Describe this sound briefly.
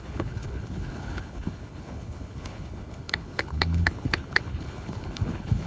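Weaned heifer calves milling on dry dirt, their hooves shuffling and knocking.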